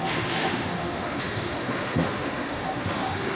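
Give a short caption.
Steady din of heavy factory machinery.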